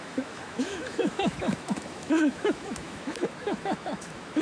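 A person's voice making short, low, wordless sounds, several a second, with two sharp clicks near the end.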